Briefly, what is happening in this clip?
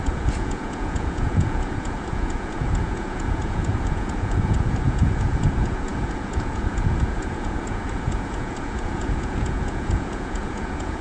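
Air fryer's clockwork dial timer ticking steadily as it counts down a cooking cycle, over a low rushing noise.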